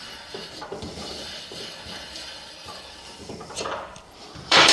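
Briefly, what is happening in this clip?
Thread-cutting tap turned by hand through a metal block in a bench vise, with faint, uneven scraping and creaking as it runs out through the bottom of the threaded hole.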